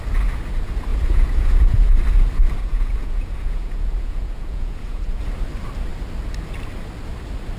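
Low steady rumble at the side of a boat, with faint water sounds from a striped bass held in the water, and two soft knocks a little over one and a half seconds in.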